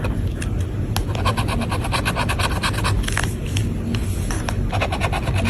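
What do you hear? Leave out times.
A metal scratching tool scraping the silver latex off a scratch-off lottery ticket in rapid short strokes.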